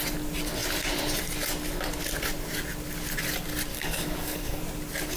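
Rustling fabric and a scatter of light clicks as items are shifted around inside a small bicycle saddlebag, with metal CO2 cartridges and pump parts knocking together.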